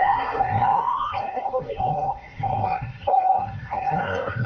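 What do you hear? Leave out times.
Several vehicle sirens sounding at once, as from the escort of an official convoy.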